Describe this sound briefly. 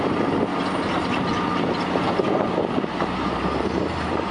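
Heavy diesel machinery working: a large tracked excavator and crawler dozers running steadily, with frequent clanking of tracks and metal. The sound changes abruptly several times.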